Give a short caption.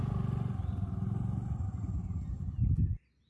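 Scooter engine running as the scooter rides off.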